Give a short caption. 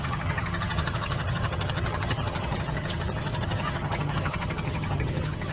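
A motor engine running steadily with an even low throb.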